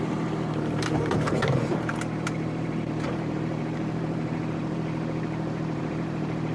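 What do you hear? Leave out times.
Small engine of a Baumalight TRL620D mini skid steer running steadily while the machine sits in its wooden shipping crate.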